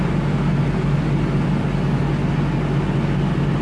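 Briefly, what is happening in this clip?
Steady low hum of running bench equipment or a fan, with a few faint, scattered light clicks such as multimeter probes touching cell terminals.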